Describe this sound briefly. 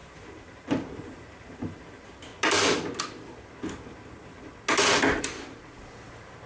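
Wire hardware cloth being pulled tight over a wooden hive frame and fastened to it: light clicks and rattles of the mesh.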